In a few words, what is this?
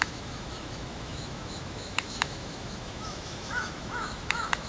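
animal call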